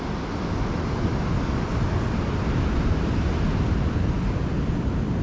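Ocean surf breaking and washing up a sandy beach: a loud, steady rush of noise.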